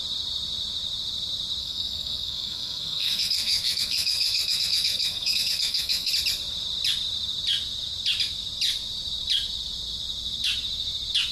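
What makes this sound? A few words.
insects and birds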